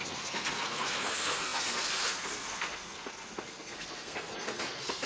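Steam-hauled passenger train rolling past close by, a steady rushing noise with its wheels clicking over the rail joints.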